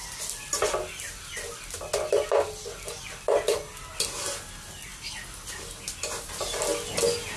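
Wooden spatula scraping and knocking against a nonstick pan while granulated sugar is stirred over low heat as it starts to caramelize. A few sharp knocks stand out about two and three seconds in.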